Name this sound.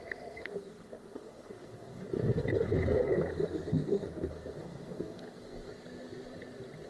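scuba bubbles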